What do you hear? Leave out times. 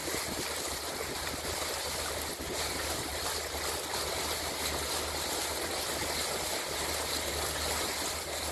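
Wind buffeting the microphone over water rushing past a moving boat, with a steady low rumble underneath.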